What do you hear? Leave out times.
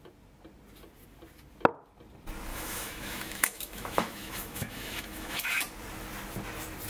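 Small clicks and rubbing from hands handling metal parts.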